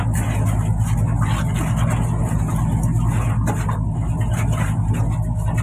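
Fishing boat's engine droning steadily at a constant pitch, with scattered knocks and clatter of squid and plastic crates being handled on deck.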